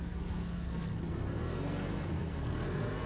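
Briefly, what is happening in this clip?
Quad ATV engine running under way, heard from on board, its pitch rising and falling with the throttle.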